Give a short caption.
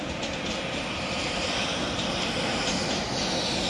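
Siemens EU44 'Husarz' electric locomotive and its passenger coaches rolling past slowly: a steady rumble of wheels on rail with faint clicks from the rail joints.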